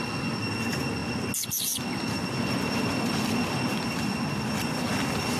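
Outdoor ambience with a steady high-pitched drone, and a brief shrill squeak in two or three quick parts about one and a half seconds in, the loudest thing heard.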